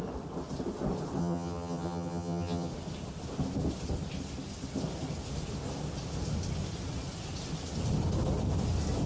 Sound effects > Natural elements and explosions
Rain & Lightning
Rain recorded from a porch with occasional lightning and thunder.